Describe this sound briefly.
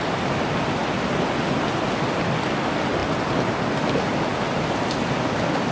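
Heavy rain falling steadily on leaves and trees.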